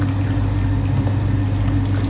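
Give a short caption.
Electric pottery wheel motor humming steadily while water is splashed onto a spinning ball of wet stoneware clay.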